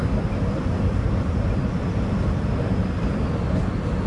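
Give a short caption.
SEPTA Silverliner IV electric multiple-unit railcar running at speed, heard from inside the car: a steady rumble of wheels on the rails with a faint high whine over it.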